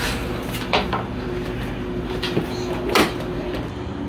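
A few light knocks and one sharper knock a little after three seconds in, against quiet room tone: small objects being handled and set down.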